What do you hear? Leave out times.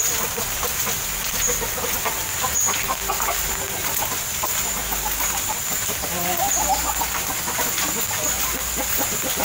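Village chickens clucking faintly now and then.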